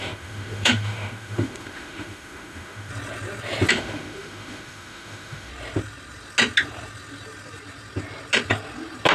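Knife cutting a block of hard homemade soap into bars, the blade knocking sharply on the granite countertop as it comes through each slice: about six short knocks every couple of seconds, two of them close together.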